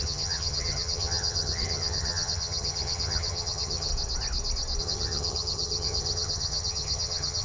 00:25 Berlin, Buch, Moorlinse - pond, wetland ambience